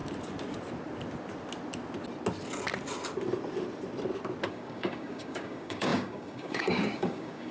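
Hands working a suspension rod and the plastic tub inside a top-loading washing machine: scattered knocks and clicks of plastic parts. The loudest knock comes about five and a half seconds in, followed by a few more clicks.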